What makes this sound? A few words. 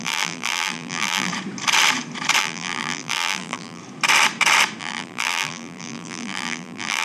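camera shutter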